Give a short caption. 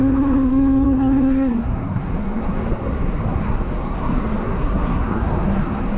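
BMW G 310 R's single-cylinder engine running under way, heard from the rider's seat with wind and road noise.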